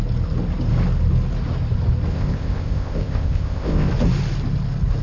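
Outboard motor on a small aluminium boat running steadily underway, with wind buffeting the microphone and water rushing past the hull; a brief louder rush of noise comes about four seconds in.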